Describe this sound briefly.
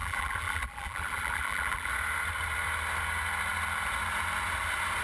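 Formula Vee race car's air-cooled Volkswagen flat-four engine running hard at racing speed, heard from on board the car.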